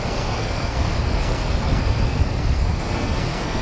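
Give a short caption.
Heavy rain pouring down, a steady dense hiss of drops on wet pavement and the shelter roof, with runoff spilling from the roof edge.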